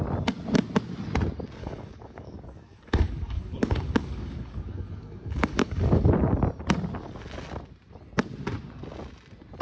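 Aerial firework shells bursting: a run of deep booms, the loudest about three and six seconds in, with sharp pops and crackles in between.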